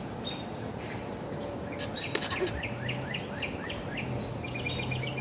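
Outdoor yard ambience with a bird repeating short chirps, about four a second, starting about one and a half seconds in, then a quicker trill near the end. A few sharp clicks come just as the chirping starts.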